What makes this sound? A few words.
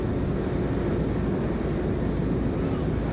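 ship horn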